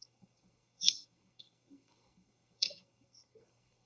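Two short, sharp clicks, one about a second in and one just before three seconds, over a very faint steady low hum.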